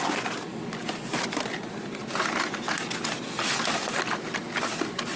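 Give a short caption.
Blister-carded Hot Wheels cars being rummaged through in a cardboard shipper: plastic blisters and card backs clacking and rustling in quick, irregular clicks, over a steady low background hum.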